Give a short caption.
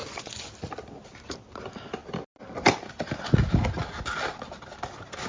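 A cardboard trading-card box being torn open by hand, with foil-wrapped card packs rustling and crinkling as they are pulled out. The sound comes in irregular bursts of tearing, scraping and crinkling.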